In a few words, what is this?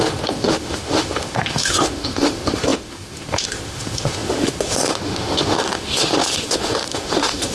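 chewing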